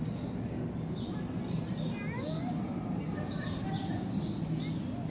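Small birds chirping: many short, high, falling chirps repeating over a steady background murmur of people.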